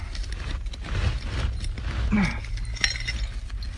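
Old glass soda bottle being worked by a gloved hand in packed dirt and rock, making scattered scrapes and light clinks of glass against stone and grit. A steady low rumble runs underneath.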